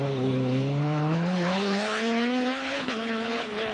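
Peugeot 206 rally car engine revving hard under acceleration. Its pitch climbs for about three seconds, drops sharply at a gear change, then climbs again.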